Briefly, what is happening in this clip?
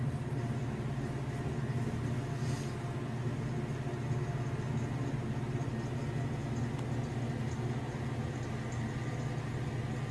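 Lift running: a steady low hum and rumble, with a few faint clicks and knocks over it.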